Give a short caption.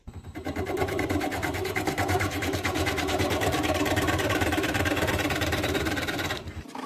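Turning gouge cutting a spinning, partly rotten wood blank on a wood lathe: a loud scraping, rushing cutting noise that comes in passes.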